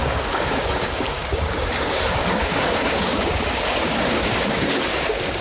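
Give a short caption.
Lake water washing and trickling among wet shoreline rocks, a steady splashing.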